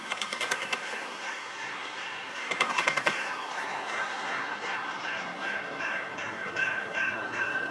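Grade-crossing warning bell ringing in a steady repeating pattern, starting about half a second in as the crossing activates ahead of the train. Two quick clusters of clatter come from car tires rolling over the crossing rails.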